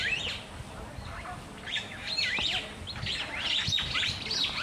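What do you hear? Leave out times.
Birds chirping in many short, rapid calls over a quiet outdoor background.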